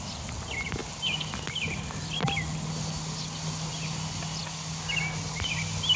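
Birds chirping in short scattered calls, with a low steady hum coming in about a second in and a single sharp click just under two and a half seconds in.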